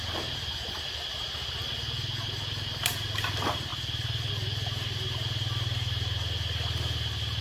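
Steady high-pitched chorus of forest insects over a low steady hum, with two sharp knocks about half a second apart roughly two and a half seconds in.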